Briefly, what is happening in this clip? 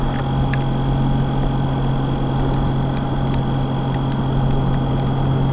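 Honda Gold Wing motorcycle cruising at highway speed: a steady engine drone with road noise.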